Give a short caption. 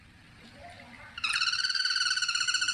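A man imitating bird calls by blowing on a leaf held between his lips: a run of loud, warbling whistled phrases, fast trills and chirps.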